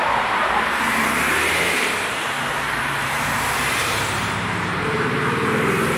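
Road traffic: cars passing with engines running, one engine's pitch rising near the end as it speeds up.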